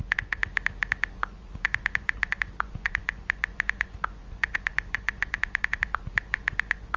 iPhone Texting, Remastered
Special S/O to Apple, iPhone!
iPhone Texting, can't get more juicyy! If you wanna credit, credit --> Apple, iPhone!
My two nieces, two Tiktokers, came by and sat on the sofa in my room. They both got iPhone and they were texting their friends, so I took the opportunity to record summ !!
We all tried to be as quiet as possible during the recording...!
If you enjoyed the sound, please STAR, COMMENT, SPREAD THE WORD!🗣 It really helps!
phone, keyboard, iphone, type, smart, text, typing, chill, mobile, relaxing, couch, friends, smartphone, texting